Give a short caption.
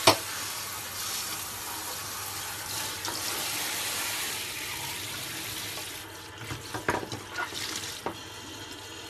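Kitchen mixer tap spraying water into a stainless steel sink while brush heads are rinsed and wiped under it by hand.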